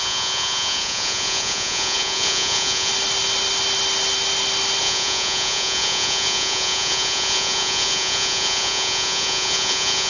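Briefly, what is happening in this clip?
CNC router spindle running with a steady whine as a dovetail bit makes a slow test cut of through-dovetail tails in a mahogany drawer side.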